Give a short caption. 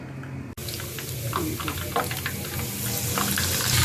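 Chopped garlic and green chillies frying in hot oil in a small pan for a tadka.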